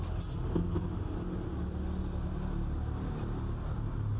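Steady low rumble of a motor vehicle's engine running close by on the street, with a few light clicks near the start.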